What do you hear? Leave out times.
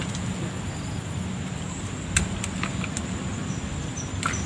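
Rural waterside ambience: a steady high insect drone with short, high chirps repeating at intervals and a few sharp clicks from handling the fishing rod and line.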